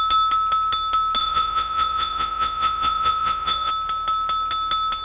Soundscapes > Urban
Campana camion de basura - El Salvador
Percussive sound. Garbage truck bell in Sonsante, San Salvador. November 2024.
america, bell, central, el, field, garbage, recording, salvador, truck